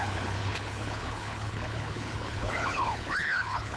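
Small waves washing onto a sandy beach, a steady rush of surf, with high-pitched children's voices calling out briefly at the start and again for about a second near the end.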